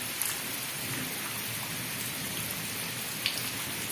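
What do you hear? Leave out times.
Heavy rain falling steadily.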